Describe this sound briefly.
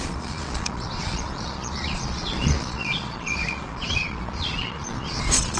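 Several short bird chirps in the background over a faint, low steady rumble.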